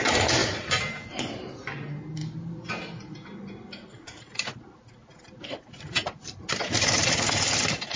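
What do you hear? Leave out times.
Scattered clicks and taps of small metal parts being handled on a metal plate.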